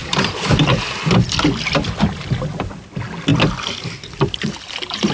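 Metal-bladed oars rowing a wooden rowboat: the blades splash in and out of the water again and again, with sharp knocks from the oars working in their oarlocks.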